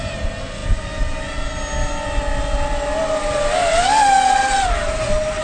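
Electric motors and propellers of a Cyclone Drone TriMode VTOL tricopter buzzing in flight. The pitch wavers throughout, then swells and rises about three and a half seconds in as the drone sweeps low past close by, and falls back after.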